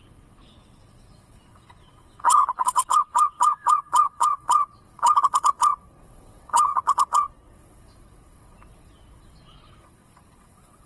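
Zebra dove (merbuk) singing loud, rapid staccato cooing notes: a long run of over a dozen notes, then two short runs of a few notes each, about a second apart.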